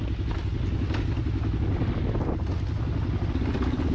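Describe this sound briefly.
Motorcycle engine running steadily, with a few faint rattles.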